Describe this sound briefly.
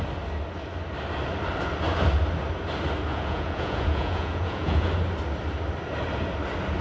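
R68 subway train running through a tunnel, heard from a ride aboard: a steady, loud low rumble with a haze of wheel and track noise, and now and then a brief clack from the wheels.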